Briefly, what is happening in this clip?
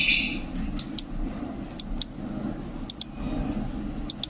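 Self-locking push-button power switch (Toneluck PWL-2P1T) being pressed repeatedly.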